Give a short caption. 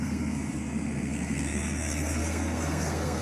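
Caterpillar 120K motor grader's diesel engine working under load as the blade pushes soil into a pipe trench.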